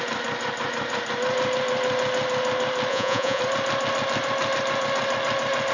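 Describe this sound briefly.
Juki TL-2010 straight-stitch sewing machine running steadily during free-motion quilting: a rapid, even needle rhythm with a motor hum that steps up a little in speed a few times as the foot pedal is pressed harder.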